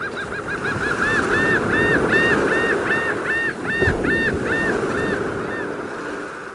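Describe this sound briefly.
A curlew calling: a long run of whistled notes over the steady wash of surf.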